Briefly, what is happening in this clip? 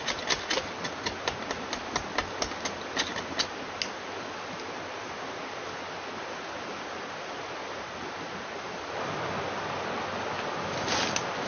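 Irregular knocks and rustles of wooden poles and branches being handled.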